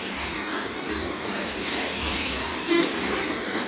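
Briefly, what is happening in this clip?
Freight train's covered hopper cars rolling past: a steady rumble of steel wheels on rail, clacking over the rail joints.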